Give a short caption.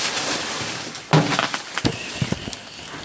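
Scattered knocks, thuds and rustling as clutter and plastic sheeting are handled and moved about.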